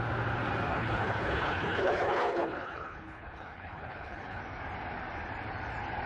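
Amtrak Northeast Regional passenger train hauled by an ACS-64 electric locomotive running through at speed, with steady wheel and rail noise. A short train horn blast sounds about one and a half seconds in and cuts off abruptly, then the passing cars keep rolling by.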